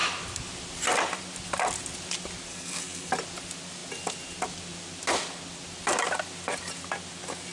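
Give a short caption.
Hatchet splitting kindling.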